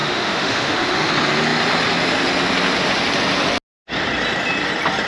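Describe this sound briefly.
Road traffic noise: vehicle engines running nearby under a steady rush of noise.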